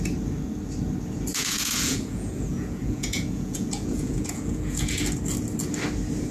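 Light metallic clicks and clinks from handling a RAID controller card by its metal bracket, with one brief rattle about a second in.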